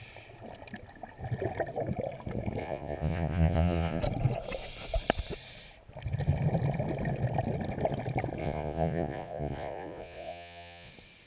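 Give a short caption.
Scuba diver breathing through a regulator underwater, in a regular cycle. A short hiss of each inhale through the regulator alternates with a longer rush of bubbling exhaust bubbles, about five breaths in all.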